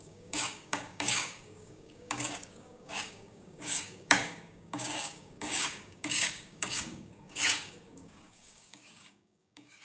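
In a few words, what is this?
spatula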